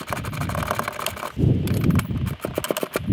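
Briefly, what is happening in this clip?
Irregular clicks and knocks of a hand tool and bolt being worked on a bucket seat's rail mount, fitted without a rattle gun.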